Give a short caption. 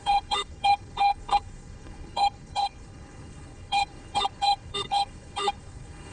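Garrett AT Pro metal detector giving short beeps in quick bursts as its coil is swept over gravelly ground. The tones change between a lower and a higher pitch from one run of beeps to the next.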